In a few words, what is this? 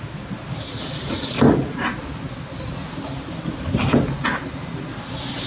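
kitchen knife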